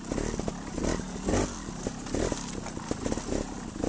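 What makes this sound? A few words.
motorcycle engine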